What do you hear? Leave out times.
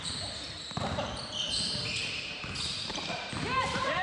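Indoor volleyball rally in a large echoing gym.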